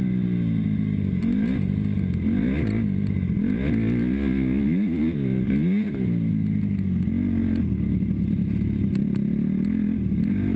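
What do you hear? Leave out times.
Motocross bike's engine being raced hard.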